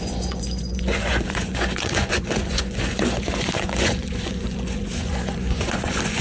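Kraft paper padded mailer being cut open with scissors and handled: sharp snips and crackles of stiff paper, in a run through the first half, then a short lull, then more crinkling near the end.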